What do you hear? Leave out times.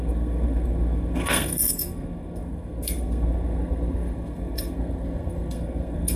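Small metal parts of an Evva 3KS lock cylinder clicking and clinking as they are handled during reassembly.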